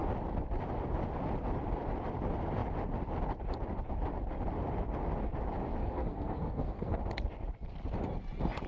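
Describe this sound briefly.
Racehorse galloping on turf, heard from the saddle through a head-mounted action camera: a loud, steady rush of wind and movement with the hoofbeats beating through it.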